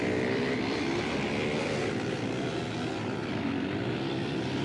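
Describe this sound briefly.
A pack of enduro motorcycle engines revving and accelerating together, many engine notes rising and falling at once.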